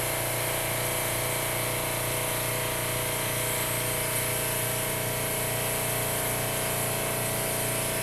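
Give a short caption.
Airbrush air compressor running steadily with a motor hum, under a constant hiss of air through a Harbor Freight double-action suction-feed airbrush as it sprays paint.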